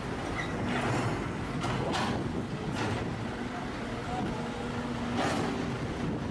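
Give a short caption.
Sumitomo SH210 hydraulic excavator's diesel engine running steadily under load, with irregular sharp clanks and knocks as the bucket digs into and scrapes through soil and rocks.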